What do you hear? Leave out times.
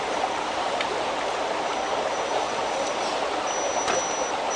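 A stream running over stones, with the thin high whine of a radio-controlled crawler's electric motor starting and stopping as it is driven.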